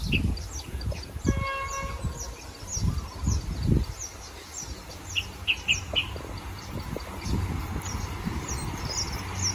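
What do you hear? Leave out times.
Birds chirping over an uneven low rumble in open countryside.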